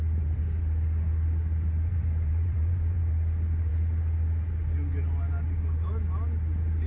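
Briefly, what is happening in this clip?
A car's engine and tyres give a steady low rumble inside the cabin at highway speed.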